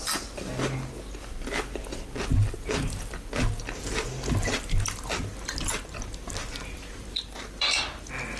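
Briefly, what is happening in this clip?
Close-miked eating sounds: a person chewing and biting mouthfuls of mutton curry and rice eaten by hand, with many short, irregular wet mouth clicks and smacks.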